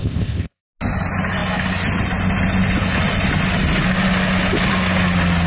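Rice combine harvester's engine running steadily in the paddy, a low even hum that grows gradually louder as the harvester draws closer, with a brief dropout about half a second in.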